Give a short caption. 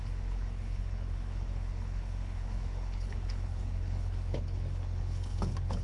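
Steady low machine hum.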